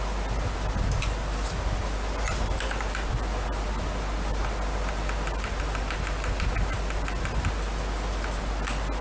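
Computer keyboard and mouse clicks tapping now and then, with a run of quick light clicks in the middle, over a steady low hum and hiss.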